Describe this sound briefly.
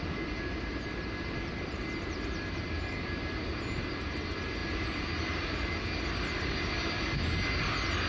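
Boeing 757's twin jet engines at taxi power as the airliner taxies and turns past.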